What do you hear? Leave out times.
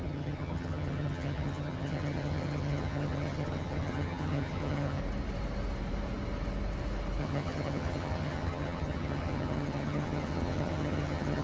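The air-cooled flat-four engine of a 1964 VW Bus running while driving, heard from inside the cab.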